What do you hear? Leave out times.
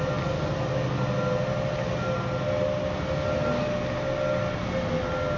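BelAZ 75710 mining haul truck driving loaded, its twin MTU 16-cylinder diesel-electric drive giving a steady drone with a whine.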